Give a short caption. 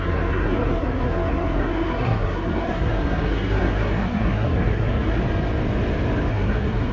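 Motorcycle engine running as it is ridden, its pitch rising and falling with changes of speed.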